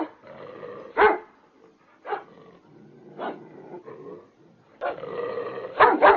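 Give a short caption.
Recorded dog barking and growling.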